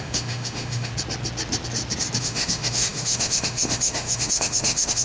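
Colouring-in on a book page: rapid back-and-forth scribbling strokes of a colouring tip on paper, about eight strokes a second, growing louder in the middle and stopping near the end.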